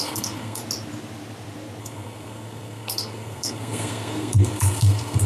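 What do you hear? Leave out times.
Typing on a computer keyboard: scattered key clicks in short runs.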